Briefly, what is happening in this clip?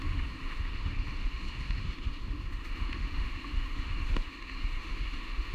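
Steady wind noise on the microphone and low rumble and rattle from a mountain bike rolling fast over a gravel road.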